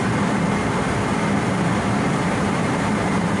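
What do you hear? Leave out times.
Preferred Pack PP-5600 automatic L-bar sealer and shrink tunnel running.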